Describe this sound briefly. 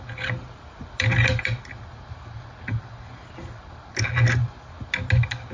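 Steel adjustable wrench clicking and clinking against a bolt head as it is fitted on, turned and repositioned, in about half a dozen short clusters of light metal clicks.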